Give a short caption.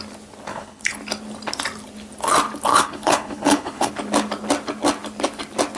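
Close-miked eating: crunchy chewing of cubed radish kimchi (kkakdugi).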